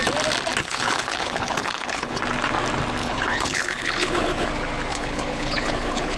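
Gold-painted eggs in a cardboard egg tray being crushed under a slowly rolling car tyre: a rapid run of sharp shell cracks and crunches, thinning out after about four seconds.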